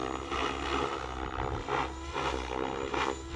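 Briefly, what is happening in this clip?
Goblin Kraken 580 electric RC helicopter flying aerobatics: its rotor blades buzz and its Xnova motor whines, and the pitch of the buzz swings up and down with each manoeuvre.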